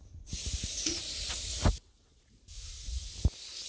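Two bursts of hissing noise, each about a second and a half long and ending in a sharp thump.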